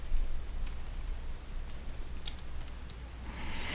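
Computer keyboard keys clicking in an irregular run of keystrokes as a line of code is typed, with a brief soft hiss near the end.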